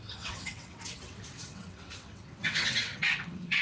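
Domestic animals calling: several short, harsh calls in the second half, over a low steady background hum.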